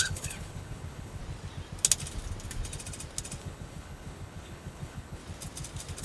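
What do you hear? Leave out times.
Several short bursts of rapid clicking, typical of airsoft guns firing on the field.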